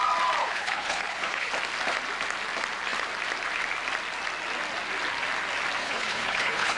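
Crowd applauding steadily with many hands clapping. The marching band's last held chord cuts off just under half a second in.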